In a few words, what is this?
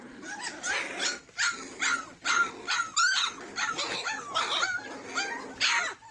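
puppies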